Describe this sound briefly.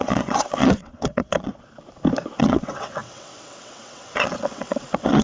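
Handling noise from the camera being moved and set in place on a table: a run of knocks, taps and rubbing.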